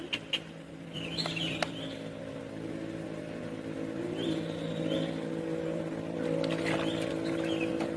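A steady motor hum holding one pitch, with a few sharp clicks in the first two seconds and short, high chirps now and then.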